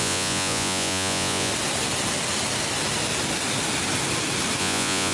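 Waterfall pouring over rocks: a steady, unbroken rush of falling water close by.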